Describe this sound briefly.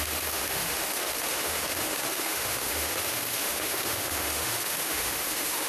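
Steady rain falling on wet ground and puddles, a dense, even hiss of drops, with an intermittent low rumble underneath.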